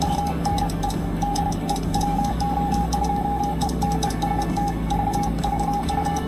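Morse code being sent on the Icom IC-7610 transceiver: its CW sidetone, one steady beep keyed on and off in dots and dashes, while the Ameritron AL-1500 amplifier puts out about a kilowatt. Faint clicks go along with the keying over a low steady hum.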